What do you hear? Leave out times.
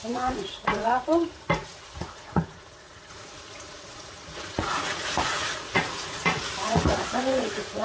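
Wooden spoon stirring a thick ground-meat sauce in a nonstick pot, knocking and scraping against the pot many times at an uneven pace, over the sizzle of the simmering sauce.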